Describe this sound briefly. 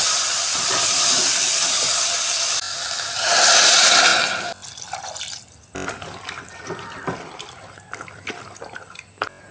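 Chickpea and tomato masala sizzling steadily in a hot pressure cooker as it is stirred.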